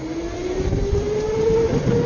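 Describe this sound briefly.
Electric go-kart motor whining, its pitch climbing as the kart accelerates and falling back when it slows, over and over. The tyres squeal on the smooth concrete in several corners.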